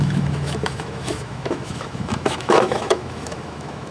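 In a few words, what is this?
cordless screwdriver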